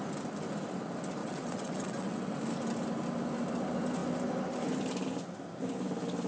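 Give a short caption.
Truck engine running under load, heard inside the cab with rattle and road noise. The engine pitch climbs and levels off as the driver works through the gears.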